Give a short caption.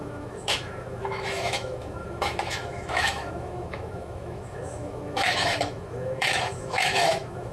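A spoon clinking and scraping against a baking pan and a chili can while canned chili is spread over tater tots.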